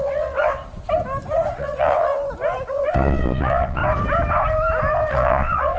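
A pack of beagles baying and howling in a steady chorus of many overlapping calls: hounds in full cry on a rabbit's scent.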